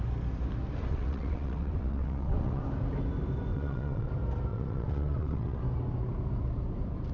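Steady low rumble of city traffic on a wet road, with a faint sliding vehicle whine in the middle and a few light clicks.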